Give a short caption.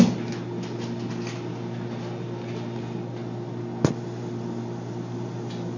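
Steady mechanical hum of restaurant kitchen equipment, broken by four short knocks and clatters.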